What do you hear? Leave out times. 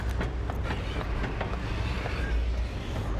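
Steady low rumble of a Ford F-150 Raptor pickup rolling slowly over asphalt as it is pushed by hand, with scattered small clicks and crunches.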